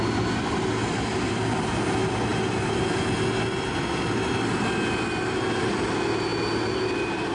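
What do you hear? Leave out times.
Motor grader's diesel engine running steadily under load while it grades a dirt road, a constant heavy drone with a higher whine that wavers up and down in pitch.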